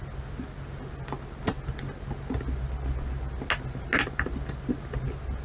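Silicone pop-it fidget toy bubbles being pressed by fingers: soft, irregular popping clicks, two louder pops about three and a half seconds in, over a faint low hum.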